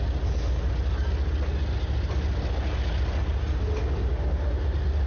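Slow-moving freight train, its loaded flatcars rolling past with a steady low rumble of steel wheels on rail.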